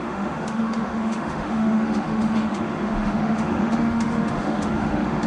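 Light, irregular taps of typing on a phone keyboard, a few a second, over a steady low hum.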